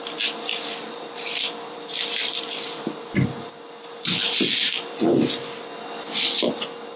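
Kitchen knife cutting a raw onion on a cutting board: short crisp crunches as the blade goes through the onion, then a handful of knocks as the blade meets the board. A steady low hum runs underneath.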